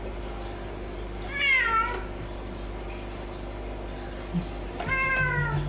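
Domestic cat meowing twice, two calls falling in pitch about three seconds apart, the first louder.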